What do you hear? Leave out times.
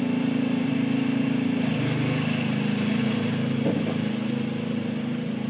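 Riding lawn tractor's small engine running steadily.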